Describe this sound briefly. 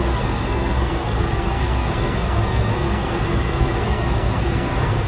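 Steady low mechanical hum of a running motor.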